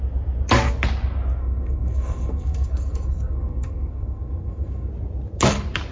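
Two compound bow shots about five seconds apart, each a sharp snap of the string on release with a short ringing tail, followed about a third of a second later by a fainter knock.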